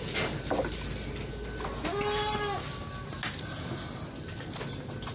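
A goat bleats once, a short call held at one pitch about two seconds in, followed a little over a second later by a single sharp click.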